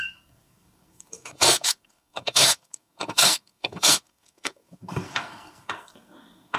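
A jack being pumped to lift a riding mower: four sharp clanks, about one every 0.8 s, followed by a run of fainter knocks and rattles.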